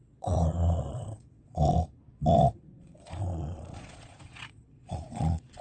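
Tiger growls and grunts: a run of about six short, rough bursts, the loudest a little under two and a half seconds in.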